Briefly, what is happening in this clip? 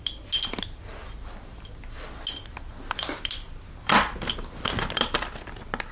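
Sticks of blackboard chalk clicking and clinking together as they are gathered into a bundle in the hand and let fall.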